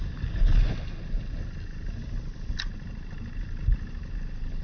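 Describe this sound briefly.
Low rumble of wind on the camera microphone and water lapping around a small open boat on choppy water.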